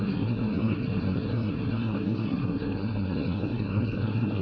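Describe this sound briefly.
Excavator's diesel engine and hydraulics running steadily under load as it swings a full bucket of soil over to a dump truck, a continuous drone with faint steady high tones above it.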